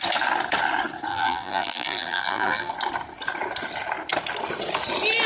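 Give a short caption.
Plastic tricycle wheels clattering and clicking over concrete, with a small child's high wordless squeals and babble at times.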